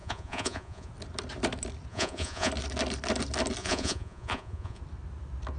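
Metal key pushed in and out and wiggled in a Kawasaki Z1000 ignition lock cylinder, with rapid clicks and rattles densest in the middle and a single sharper click near the end. The key is working graphite lubricant into a sticking lock.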